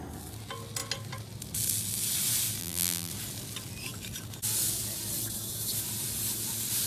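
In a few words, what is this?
frying patty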